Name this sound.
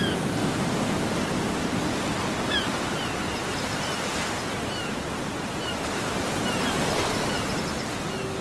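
ocean waves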